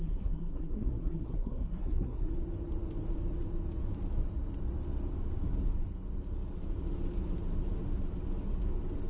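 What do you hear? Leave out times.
A van driving on a wet road, heard from inside the cab: a steady low rumble of engine and tyres.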